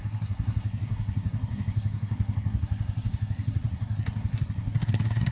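Honda Rancher 420 ATV's single-cylinder four-stroke engine idling with a steady, even pulse, getting a little louder near the end.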